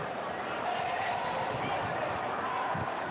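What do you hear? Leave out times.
A basketball bouncing on an indoor court a few times, over steady, indistinct crowd chatter in a large gym.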